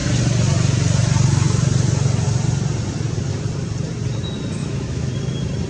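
A steady low engine hum, as of a motor vehicle running, with a few faint clicks over it.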